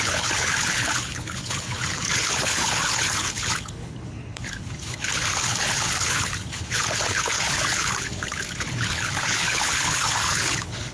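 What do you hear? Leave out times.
A gritty sand-cement block crumbling between the hands, its sand pouring and pattering into a basin of water.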